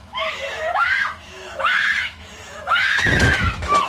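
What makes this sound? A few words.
woman screaming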